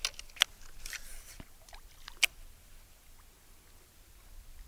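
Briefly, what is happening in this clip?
Water sloshing and splashing against a paddleboard's hull, with a steady low rumble and scattered sharp clicks.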